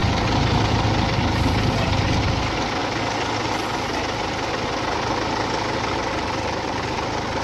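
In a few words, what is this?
bus engine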